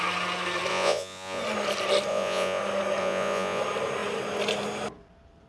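Immersion blender running in a steel saucepan, blending the egg mixture for a caramel pudding while milk is poured in. It runs for about a second and a half, stops briefly, starts again at a slightly higher pitch and cuts off about four and a half seconds in.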